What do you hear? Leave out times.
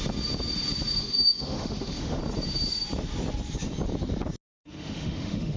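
Newag Griffin EU160 electric locomotive and its coaches rolling slowly past at close range: a dense steady rumble.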